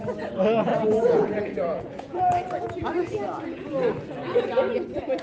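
Overlapping chatter of a group of people talking at once, with no single voice standing out.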